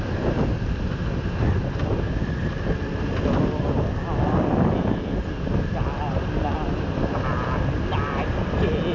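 Wind rushing over the microphone with the running of a Kymco Like 125 scooter's small single-cylinder engine beneath it, as the scooter rides along at a steady speed.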